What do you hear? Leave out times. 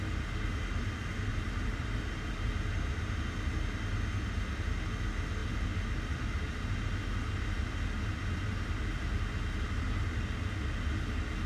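Steady cockpit noise of a Boeing 757 in flight: a constant low rumble of airflow and engines with faint steady high tones over it, unchanging throughout.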